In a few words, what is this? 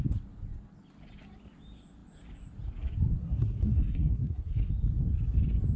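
wind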